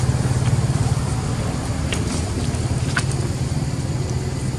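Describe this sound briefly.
A motor vehicle engine running steadily, heard as a low hum, with a few faint scattered clicks over it.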